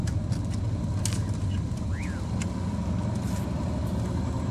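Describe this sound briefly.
A boat's outboard motor running steadily as a low, even drone.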